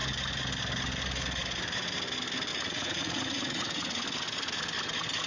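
Small vertical steam engine (1.5-inch bore, 2-inch stroke) running on steam from its fire-tube boiler: a fast, even chuffing of exhaust beats over a steady hiss of steam. A low hum fades out about one and a half seconds in.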